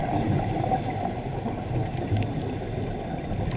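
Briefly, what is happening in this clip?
Underwater ambience of a scuba dive: the diver's regulator breathing.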